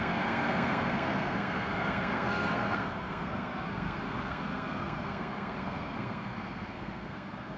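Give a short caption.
Diesel engine of a MAN HLF 10 fire engine running with a steady drone as it pulls away.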